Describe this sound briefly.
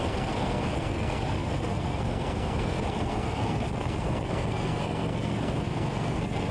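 Motorcycle engine running at road speed under heavy wind rush on the bike-mounted microphone.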